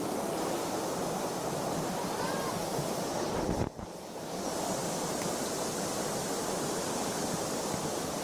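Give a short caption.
Shallow river babbling over stones: a steady rush of flowing water.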